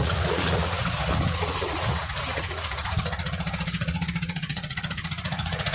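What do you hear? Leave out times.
An engine running steadily with a fast, even chugging.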